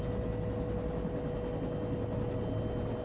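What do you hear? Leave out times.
Bell UH-1 Huey helicopter running in flight, heard from the open cabin door: a steady rush of turbine and rotor noise with a constant whine and a fast, even flutter of the blades.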